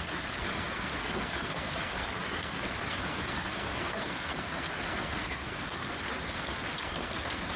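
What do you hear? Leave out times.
Golf-ball-size hail falling hard, a steady dense clatter of countless small impacts.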